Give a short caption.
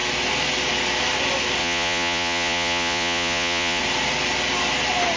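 Band sawmill machinery running steadily without cutting: a loud, even machine hum with several steady tones and a hiss.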